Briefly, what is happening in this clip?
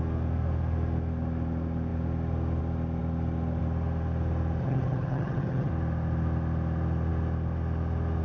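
Cessna 172's piston engine and propeller running steadily in flight, heard from inside the cabin as an even, unchanging drone.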